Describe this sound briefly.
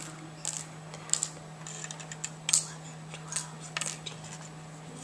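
Small metal paper clips clicking and sliding on a paper mat on a tabletop as they are moved by hand: many light, irregular clicks.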